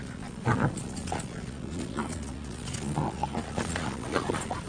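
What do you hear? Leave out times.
Boxer puppy and English Mastiff play-fighting.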